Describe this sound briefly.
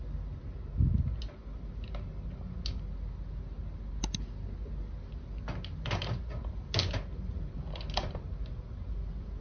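Irregular small clicks and knocks of plastic gel-polish bottles being picked up, tapped together and set down in a wire drawer rack, including a few sharp double clicks.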